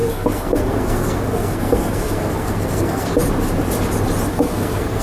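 Marker pen writing on a whiteboard: faint scratching strokes, with a few short, sharper strokes spread through as letters are formed.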